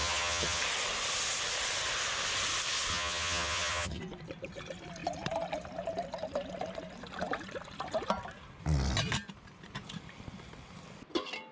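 Bacon sizzling loudly in a pot over a campfire for about four seconds, cutting off abruptly. Then water is poured from a thermos into a steel pot, followed by a few metallic clanks near the end.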